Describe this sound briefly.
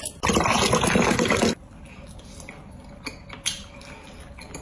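A person eating crocodile, with wet chewing and lip-smacking.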